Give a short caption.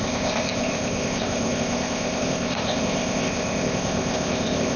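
Aquarium pump humming steadily, with a faint high whine over it and a few soft clicks.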